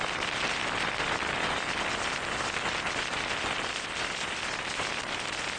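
Steady rush of wind and tyre noise through the open window of a moving car.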